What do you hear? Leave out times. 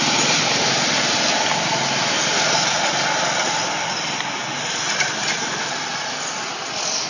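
Outdoor background ambience.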